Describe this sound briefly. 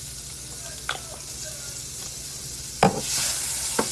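Butter sizzling in a frying pan, with a spatula scraping and knocking against the pan.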